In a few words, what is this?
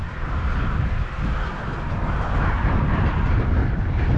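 wind and traffic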